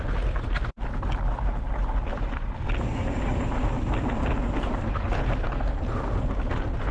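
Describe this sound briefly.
Wind buffeting a bike-mounted action camera's microphone, with the rumble and rattle of mountain bike tyres on a fast descent.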